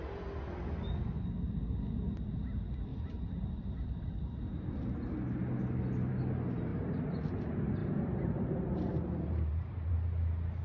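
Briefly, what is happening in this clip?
Outdoor ambience carried by a low, steady engine rumble of a nearby motor vehicle.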